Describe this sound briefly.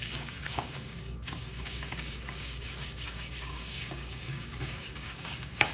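A stiff-bristled scrub brush scrubbing a wet bathroom sink basin sprinkled with powder cleanser: continuous scratchy rubbing with many small irregular clicks and scrapes.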